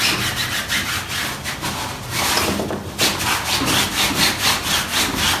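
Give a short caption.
Wet cloth scrubbing the frame of a baby swing bassinet in quick back-and-forth strokes.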